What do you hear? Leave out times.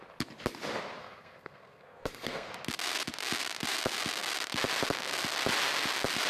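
Lesli Bulldozer firework cake firing.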